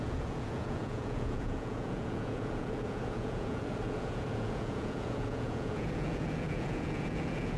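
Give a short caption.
Steady road noise of a car driving at expressway speed, heard inside the cabin: a continuous rumble of tyres and engine with a faint hum that shifts pitch a couple of times.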